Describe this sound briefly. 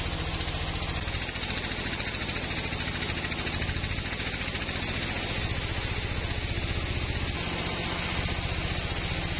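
Band sawmill running steadily, its blade cutting lengthwise through a teak log: a low machine hum under a steady sawing hiss.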